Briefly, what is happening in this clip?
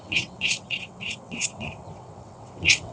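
A soft brush scrubbing the threads and base of a brass pressure-washer valve cap.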